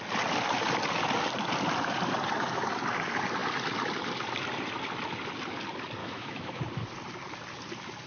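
Tubewell irrigation water rushing and churning along an earthen field channel: a steady rush of running water that slowly grows quieter.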